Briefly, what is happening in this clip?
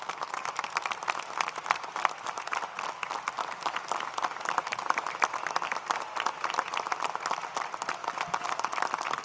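Large crowd applauding steadily.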